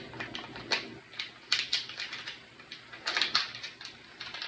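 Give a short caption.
Plastic lip gloss blind-bag packet crinkling as it is handled, in scattered short crackles and clicks.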